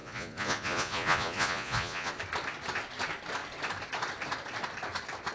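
A congregation applauding: many people clapping at once, densely and unevenly.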